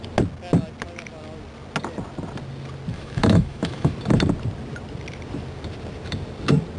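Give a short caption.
Irregular sharp knocks and clicks, about ten of them at uneven intervals, from fishing gear and paddle being handled against a kayak's hull.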